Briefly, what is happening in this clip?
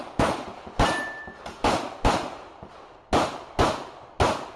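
Shot-timer start beep.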